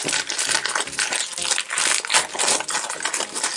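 Packaging crinkling and rustling in irregular crackles as an item is handled and unwrapped.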